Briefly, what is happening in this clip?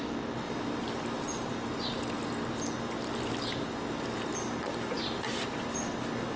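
Water pouring from a watering can onto the soil of a potted plant, a steady splashing hiss.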